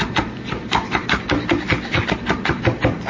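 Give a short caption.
Chef's knife mincing garlic cloves on a wooden cutting board.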